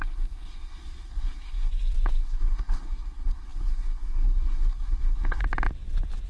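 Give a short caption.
Suzuki Jimny driving slowly over a rough dirt road, heard from inside the cab.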